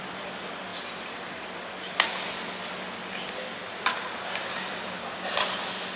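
Badminton rackets hitting a shuttlecock in a rally: four sharp smacks a second or two apart, the first, about two seconds in, the loudest, over a steady hum.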